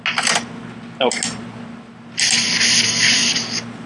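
Chalk on a chalkboard: a quick run of three or four sharp taps, then, about two and a half seconds in, a scraping stroke lasting over a second.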